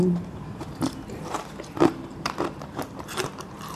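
A person chewing crunchy food close to the microphone, with irregular crisp crunches about a second apart.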